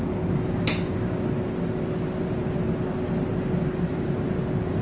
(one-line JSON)
{"title": "Bus, Brussel, Belgium - Bus 33 between Louise and Dansaert", "date": "2022-05-24 08:40:00", "description": "Windows open, air vconditionning in the small electric bus.\nTech Note : Olympus LS5 internal microphones.", "latitude": "50.85", "longitude": "4.35", "altitude": "25", "timezone": "Europe/Brussels"}